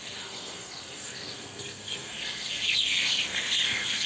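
Birds chirping: a faint outdoor background hush at first, then a run of quick falling chirps from about halfway through that gets louder toward the end.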